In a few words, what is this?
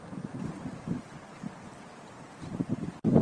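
wind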